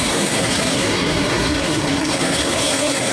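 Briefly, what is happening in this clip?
ATV (quad bike) engine running steadily.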